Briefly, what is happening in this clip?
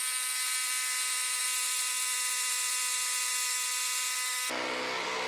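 Hilti SID 2-A12 12-volt impact driver hammering steadily under load as it bores a hole into a wooden post with a 1-1/4 inch spade bit.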